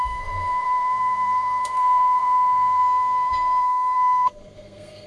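Steady high-pitched test tone from an audio signal generator, played through the Hacker Sovereign RP18 radio's amplifier board and speaker, with faint overtones. It cuts off suddenly with a click about four and a half seconds in. A couple of soft thumps are heard in the first second and again near the end of the tone.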